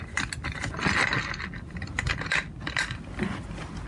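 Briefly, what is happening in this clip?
Loose bolts and the upper camshaft bearing section of a BMW N54 cylinder head being handled and worked upward by hand. The sound is scattered small metal clicks and clinks.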